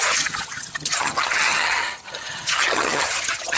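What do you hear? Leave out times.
A fish-cleaning knife being rinsed in water, with splashing and sloshing in uneven bursts as the blade is swished clean.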